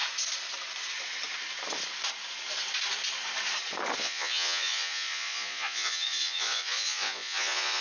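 Wood chisel cutting into a log: scattered scrapes and cracks as chips are pared away by hand, then near the end a quick run of hammer taps on the chisel.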